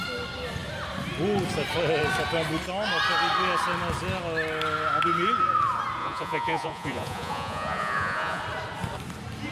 Saint-Nazaire, France - Stage Volley
Florentin et Mathéo ont interviewé Roger Vallée, entraineur au SNVBA lors d'un stage pour ados organisé par le club et l'O.M.J.
Roger Vallée parle des sons représentatifs de son sport...la preuve par le son...
23 October 2015, 15:30